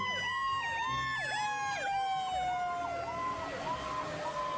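Fire truck sirens: one siren holds a long tone that falls slowly in pitch, while a second yelps up and down about twice a second. Both cut off suddenly near the end.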